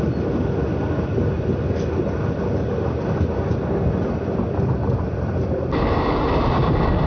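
Goa Express passenger train running along the track, a steady rumble and rattle. About five and a half seconds in, the sound abruptly gets louder and brighter.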